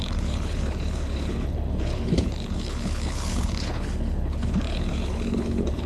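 Charter boat's engine droning steadily while under way trolling, with a single sharp knock about two and a half seconds in.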